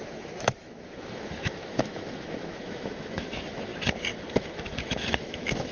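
Ice axe picks and crampon points striking frozen waterfall ice: a string of sharp hits, closer together in the second half, over a steady rustling noise.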